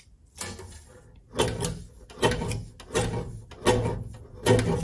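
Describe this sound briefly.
Hand work at a table.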